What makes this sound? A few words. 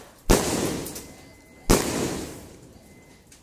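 fireworks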